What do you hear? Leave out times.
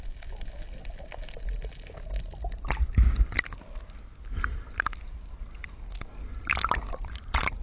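Muffled underwater sound from a camera held below the surface.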